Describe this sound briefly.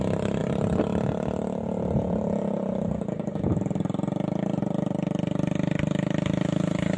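Suzuki Satria FU 150cc motorcycle engine, built into a homemade mini pickup, running as the vehicle drives along at a steady cruise, its pitch rising and falling slightly.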